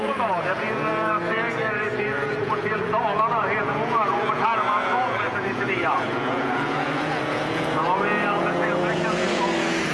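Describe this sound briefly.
Several folkrace cars racing around a dirt track, their engines revving up and down in pitch as they accelerate and lift through the corners, with the sound of several cars overlapping.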